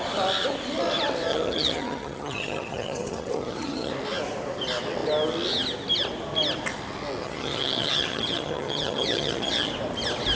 Leonardo Square, Univeristy of Pavia, Italy - birds on the medieval towers
in front of the three medieval towers, also courtyard of the University, lots of different kind of birds make their nest in the holes of the tower. People passing by in the background.
27 October 2012, 15:30